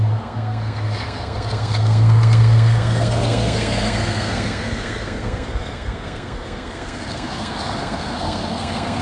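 Road traffic going by: a vehicle's low engine hum swells to its loudest about two and a half seconds in and fades, with tyre noise rising and falling again as more traffic passes.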